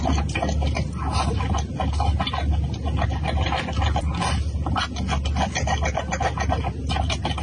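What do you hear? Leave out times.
Close-miked chewing of fried eggplant: a dense, fast run of wet, crackly mouth clicks and squelches.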